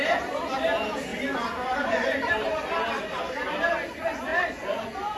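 Many voices talking over one another at once, a crowd of people arguing in a large committee room.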